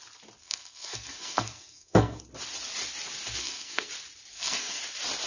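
Plastic wrapping crinkling and rustling as it is pulled off a small coffee maker, with a sharp knock about two seconds in.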